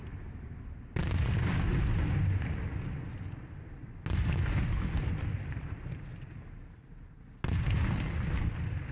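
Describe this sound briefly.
Aerial fireworks going off.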